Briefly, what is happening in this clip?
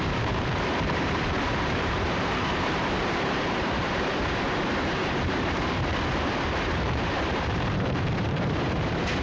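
Wind buffeting the camcorder microphone.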